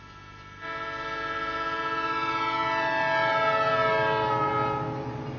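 Train horn sounding one long blast that starts about half a second in, grows louder and sinks slowly in pitch as the train passes, then stops shortly before the end, over the low rumble of the passing train.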